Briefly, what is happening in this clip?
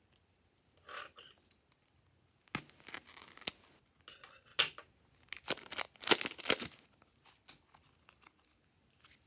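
Hands squishing, stretching and folding glossy slime, making sticky crackles and sharp pops in bursts with quiet gaps between.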